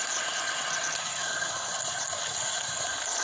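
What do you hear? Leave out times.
Model train running along its track, heard from a camera riding on board: a steady running noise from the motor and wheels, with many irregular clicks and rattles.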